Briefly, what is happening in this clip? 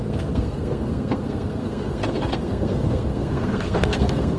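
Car driving on a gravel road, heard from inside the cabin: a steady low rumble of tyres on gravel and running gear, with a few sharp clicks scattered through it.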